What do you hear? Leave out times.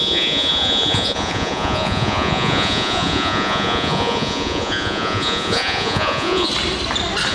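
Live court sound of a basketball game in a large gym: basketballs bouncing on the floor amid indistinct shouting and chatter from players and spectators.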